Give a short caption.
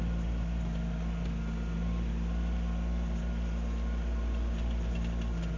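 Kubota compact tractor's diesel engine running steadily while it powers the BH77 backhoe digging, with a few faint clicks over the engine hum.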